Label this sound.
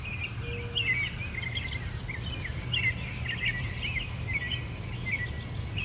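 birds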